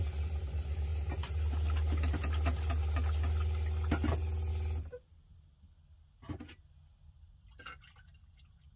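Kitchen sink faucet running into a metal saucepan, with a low hum under the water, shut off suddenly about five seconds in; then two light knocks from the pot.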